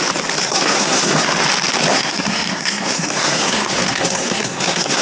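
Rustling and crackling of a bundle of cut reed stalks being carried and handled over dry grass: a dense, even run of small crackles.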